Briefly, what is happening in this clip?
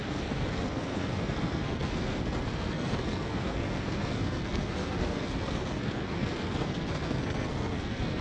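Wind rushing over a microphone held out of the window of a moving passenger train, over the train's steady rumble as it runs along the track.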